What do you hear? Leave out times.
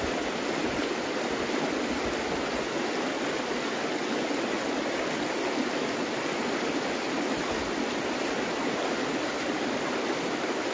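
Steady rushing of running water, an even noise with no rhythm.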